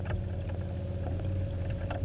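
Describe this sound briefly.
An RC model boat's motor and propeller running, heard from underwater through the GoPro's waterproof housing.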